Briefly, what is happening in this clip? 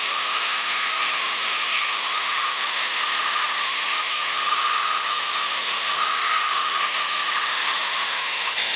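Belt grinder running a coarse abrasive belt, sanding the edge of a leather axe sheath pressed against the contact wheel: a steady, even whir with a constant whine in it.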